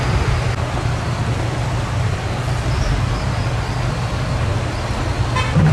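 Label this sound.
truck engine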